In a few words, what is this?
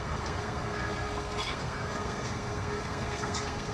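background noise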